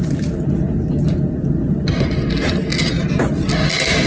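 Gold heavy-link chain clinking and rattling as it is lifted and handled, in a short cluster of sharp clicks near the end after a single faint click.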